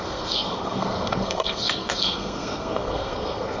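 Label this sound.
ambience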